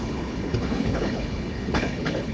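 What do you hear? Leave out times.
Running noise of a moving passenger train heard from on board: a steady low rumble of the coach on the track, with irregular sharp clacks as the wheels cross rail joints and points.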